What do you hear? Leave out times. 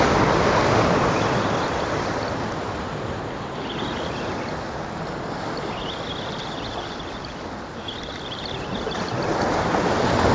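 Sea swell washing and breaking over jetty rocks.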